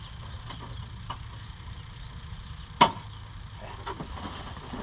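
One sharp click about three seconds in, over a low steady hum, followed by a few lighter clicks and rattles near the end: parts or tools being handled during work on a truck's headlight assembly.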